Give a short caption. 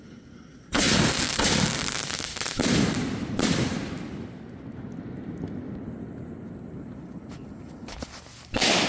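Aerial fireworks going off.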